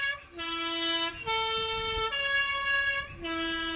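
Swiss PostBus three-tone horn sounding its call of C sharp, E and A, played twice in a row, each note held just under a second.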